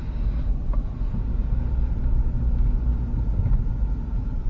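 Toyota 120-series Prado with a V6 engine driving along a dirt four-wheel-drive track: a steady low rumble of engine and tyres, with a faint knock about half a second in.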